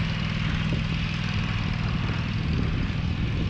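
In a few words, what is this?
lawn mower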